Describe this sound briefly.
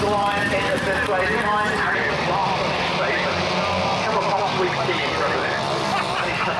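Several single-cylinder grasstrack racing motorcycles at race speed, their engines revving up and down as they race round the track, with voices mixed in.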